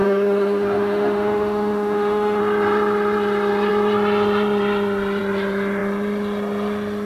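Electric radio-control P-47 model flying past: its electric motor and 24-inch propeller together with its onboard sound system playing a simulated Pratt & Whitney R-2800 radial engine. The steady, low-pitched drone swells a little midway and eases slightly near the end.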